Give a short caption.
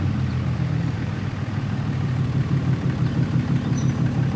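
Diesel pickup truck engine running at low speed as the truck is pulled forward.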